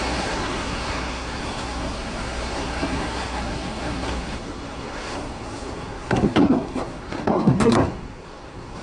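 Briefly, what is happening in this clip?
Cooking utensils and cookware clattering at a street-food stall.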